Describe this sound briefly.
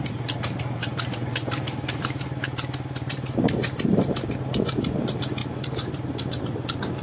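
Motorcycle engine running steadily at low speed while following behind a buffalo cart, with a few brief bursts of voices.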